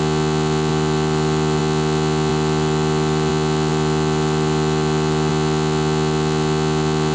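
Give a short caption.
Steady electrical mains hum: an unchanging low buzzing drone with many overtones.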